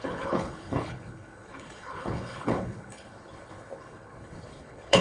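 A black spatula stirring chicken in a wet yogurt masala gravy in a cooking pot: a few soft, wet scrapes and squelches, then one sharp knock near the end.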